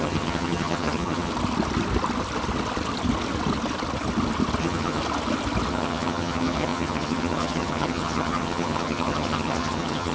göhren, strandpromenade: wasserbecken - the city, the country & me: water basin, trick fountains
drain of a water basin
the city, the country & me: october 2, 2010